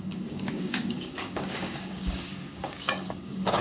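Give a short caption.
Scattered light clicks and taps from handling a ceramic serving plate and the pastries on it, over a low steady hum.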